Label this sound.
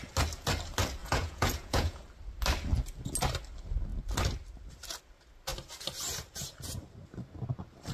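handled gear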